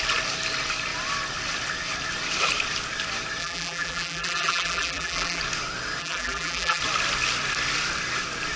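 Small river waves lapping at a muddy bank: a soft, steady wash of water with a few faint clicks.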